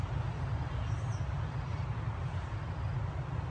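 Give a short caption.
Steady low rumble of outdoor background noise with a faint hiss above it, and a few faint high chirps.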